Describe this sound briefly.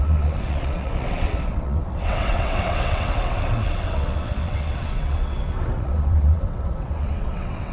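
Steady low background rumble.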